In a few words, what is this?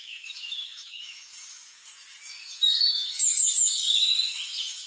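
bird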